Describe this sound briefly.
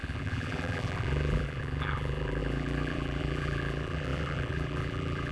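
Suzuki KingQuad 750 ATV's single-cylinder engine running under throttle on a bumpy trail, with knocks and rattles from the machine over the ground.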